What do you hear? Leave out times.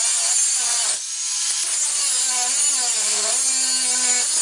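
Angle grinder with a cut-off disc cutting into a steel bar held in a vise: a steady high grinding hiss of disc on metal over the motor's whine, whose pitch wavers as the load changes.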